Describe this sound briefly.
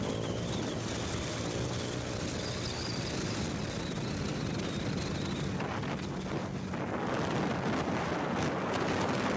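Motorcycle engine running on the move.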